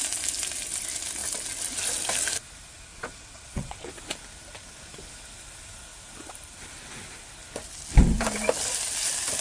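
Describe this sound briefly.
Onions and vegetables sizzling in hot oil in an aluminium pot on a portable gas stove, stirred and scraped with a wooden spatula, with small clicks of the spatula against the pot.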